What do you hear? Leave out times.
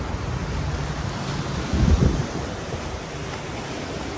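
Sea surf washing onto a beach, with wind on the microphone.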